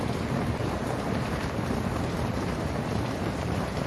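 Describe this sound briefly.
Very heavy rain pouring down steadily, without thunder.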